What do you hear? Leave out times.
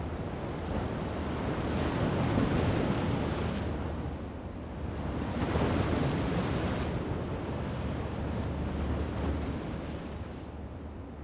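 Ocean surf breaking on a rocky shore.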